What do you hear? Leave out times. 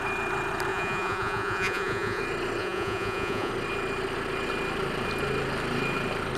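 Manitou Maniscopic telehandler's reversing alarm beeping at a steady, even rate as the machine backs up, with its diesel engine running underneath, the engine note shifting a few times as it manoeuvres.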